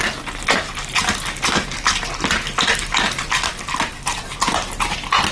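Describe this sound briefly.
A German Shepherd mix chewing raw monkfish: wet, sticky smacking and mouth clicks in quick, uneven bites.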